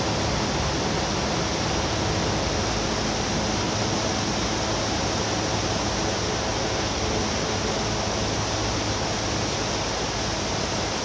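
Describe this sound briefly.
Steady rushing of water at a river dam, a constant even hiss.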